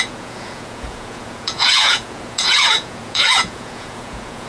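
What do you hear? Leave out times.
Flat hand file scraping across the milled edge of a steel magnetic-chuck block, taking the edge off.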